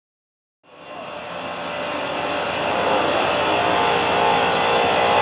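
Steady whir of a motor-driven machine with rushing air. It fades in about a second in and grows louder.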